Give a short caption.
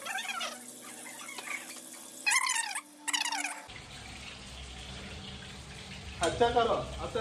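Chicken pakodi batter frying in a kadai of hot oil, a steady sizzle.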